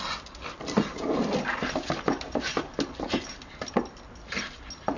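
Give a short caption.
Staffordshire bull terrier panting as it chews and tears at a plastic traffic cone, with many irregular sharp cracks and crunches from the plastic.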